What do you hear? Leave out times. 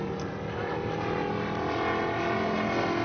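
Quarter-scale F4U Corsair model's MOKI 250cc five-cylinder radial petrol engine and propeller running in flight.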